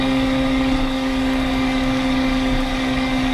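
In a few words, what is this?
vehicle engine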